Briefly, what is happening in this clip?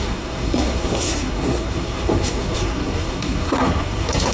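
Irregular sharp clicks and light metallic knocks as a desktop motherboard is handled and fitted into the metal board-holder rails of a BGA rework station, over a low steady hum.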